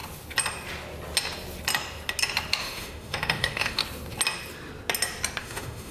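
Irregular sharp metallic clinks and clicks of a wrench and loose nuts as the hand-tight cylinder nuts are undone on a 1982 Yamaha YZ125's two-stroke engine.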